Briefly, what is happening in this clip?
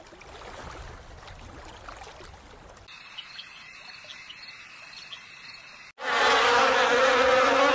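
A run of separate animal recordings.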